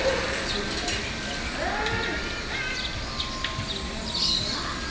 In the square, in front of the temple, Hot weather, Traffic Sound, Birdsong sound, Small village, Garbage Truck
Suao Township, Yilan County, Taiwan, 28 July 2014